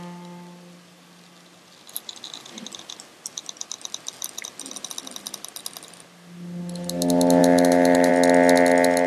Aldeia da Mata Pequena
Hohner Erica 3